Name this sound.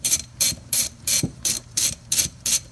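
ratchet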